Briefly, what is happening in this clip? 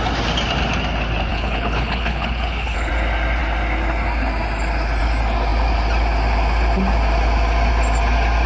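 Small Mitsubishi crawler bulldozer's diesel engine running steadily under load as the dozer pushes loose soil.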